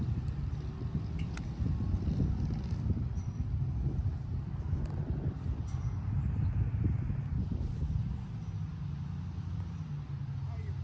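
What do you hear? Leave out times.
Steady low rumbling noise with a few faint clicks.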